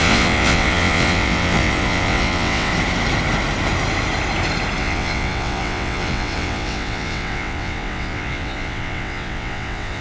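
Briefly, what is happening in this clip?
Railway locomotives passing at close range along station tracks.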